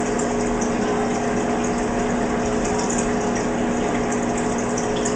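Aquarium filter pump running with a steady hum over the constant sound of moving water.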